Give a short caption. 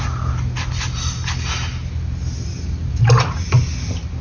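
Painting tools being handled: faint rustling and ticks.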